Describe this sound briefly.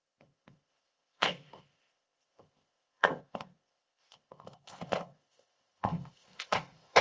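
A tool striking bamboo in irregular sharp blows, often in quick twos or threes.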